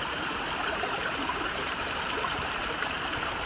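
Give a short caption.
Shallow water running steadily over stones in a small rock-lined stream, a constant babbling rush with an uneven low rumble underneath.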